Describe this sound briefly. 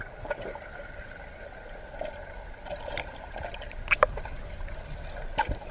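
Swimming pool heard from underwater: a steady, muffled hum and wash of water.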